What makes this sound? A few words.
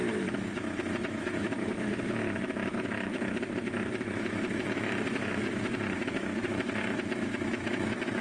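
motorcycle engine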